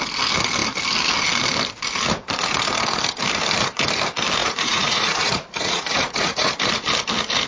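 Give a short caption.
A gouge cutting a spinning blank of fresh maple on a wood lathe, a steady rough hiss of shavings coming off the wood. It breaks off briefly a few times.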